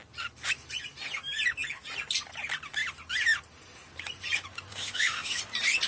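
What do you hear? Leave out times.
Female budgerigar chattering close up: a rapid run of chirps, clicks and short squawks, with a couple of brief lulls.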